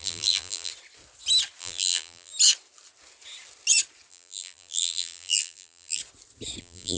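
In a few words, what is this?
rustling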